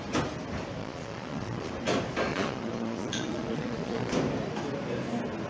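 Bar glassware and metal shaker tins being handled on a counter: about six short knocks and clinks, the loudest cluster a little past the middle, over a steady room background.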